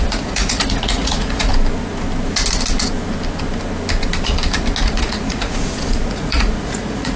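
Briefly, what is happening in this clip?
Computer keyboard typing: irregular keystrokes spelling out words.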